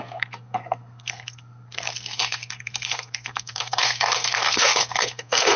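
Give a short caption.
Wrapping being torn off and crinkled and a cardboard trading-card box being opened by hand, in three bursts of tearing and rustling.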